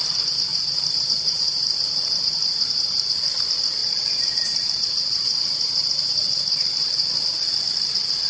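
A steady, high-pitched drone of insects in the forest, running on without a break.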